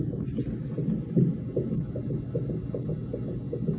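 A fetal heart monitor's Doppler ultrasound transducer on a pregnant belly playing the baby's heartbeat as a quick, regular pulse, low in pitch.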